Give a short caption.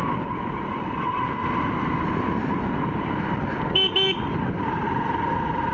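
Motorcycle running at road speed, the engine and rush of air steady underneath, with a few short horn toots.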